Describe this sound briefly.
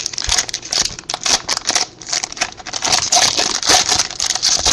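A foil trading-card pack wrapper being crinkled and torn open by hand: dense, irregular crackling throughout.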